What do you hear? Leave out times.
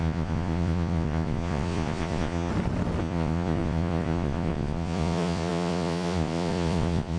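DJI Phantom 2 quadcopter's motors and propellers buzzing steadily, recorded by the GoPro on board.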